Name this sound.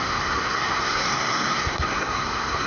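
ocean surf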